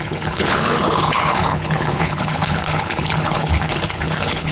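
Thick mixed-fruit jam pulp bubbling and popping in a clay pot while a wooden spatula stirs and scrapes through it, over a steady low hum. The bubbling is the cue for judging when the fruit has cooked down thick enough.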